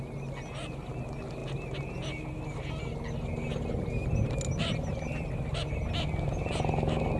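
Ducks calling on a pond, with short calls scattered through. Under them runs a steady low hum that grows louder toward the end.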